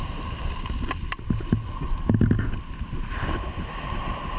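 Wind rumbling on the microphone, with a few sharp clicks about a second in and a brief louder low patch around halfway through.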